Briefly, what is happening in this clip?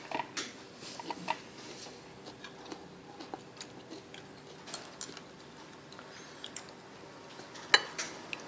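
Close-up eating sounds: biting and chewing, with scattered sharp clicks of cutlery and dishes.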